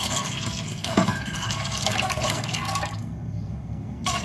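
Fresh milk being poured into a container, a steady pour of about three seconds that stops.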